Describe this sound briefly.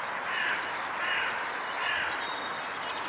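Outdoor pond-side bird ambience: small birds singing, repeating short high falling notes, over steady background noise.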